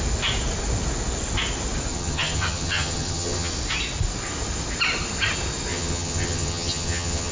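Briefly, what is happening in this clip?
Steady high-pitched insect trilling.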